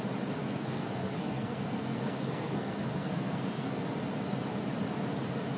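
Steady cabin noise of an aircraft in flight: engines and rushing air making an even, unbroken rumble.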